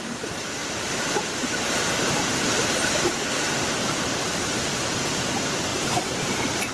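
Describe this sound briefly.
Car assembly-line factory noise: a steady hiss and hum of machinery, with a few sharp knocks and clicks.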